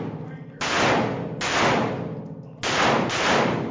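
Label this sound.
gunshot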